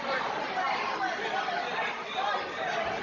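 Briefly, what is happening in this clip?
Indistinct chatter of several voices talking over one another in a large room.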